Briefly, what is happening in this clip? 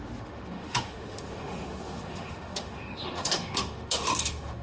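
Hand ratchet wrench clicking in short, irregular runs on bolts of a car's transmission, worked from underneath the car, with a few clinks of metal on metal.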